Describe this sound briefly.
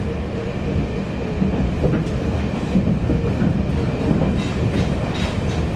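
Taiwan Railways Fu-Hsing-class passenger coach running at speed, heard from inside the carriage: a steady rumble of wheels on rail with occasional clicks.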